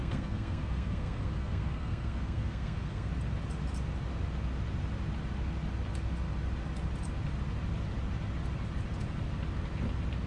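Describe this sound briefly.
Steady low machine hum with a faint constant tone running unbroken.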